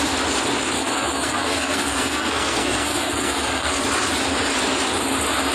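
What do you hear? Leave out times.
Falns hopper wagons of a long freight train rolling past, their wheels giving a steady rolling noise full of clicks and metallic clatter.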